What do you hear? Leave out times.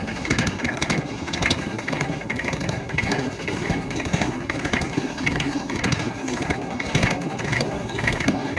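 Massey Ferguson 1035 three-cylinder diesel tractor engine running through a tall vertical John Deere silencer, a loud exhaust with a rapid, even beat.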